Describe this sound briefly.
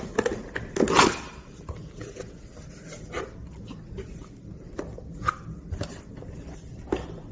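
Cardboard retail box being handled and opened by hand: many sharp taps and clicks with some tearing and crinkling.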